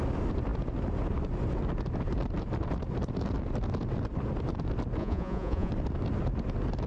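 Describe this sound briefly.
Bass boat's outboard motor running under way with a steady hum, and heavy wind buffeting the microphone.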